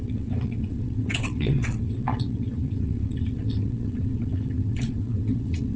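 A person chewing and biting into a slice of pepperoni pizza at close range, with wet mouth sounds and a scatter of short sharp clicks, most of them about one to two seconds in and another about four and a half seconds in.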